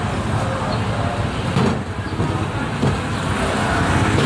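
Hand-pulled noodle dough slapped down onto the work counter twice, about two and a half seconds apart, with a lighter knock between. Steady street traffic noise underneath.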